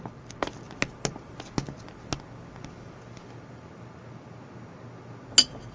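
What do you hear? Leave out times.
Cutlery and glasses clinking against china plates during a meal.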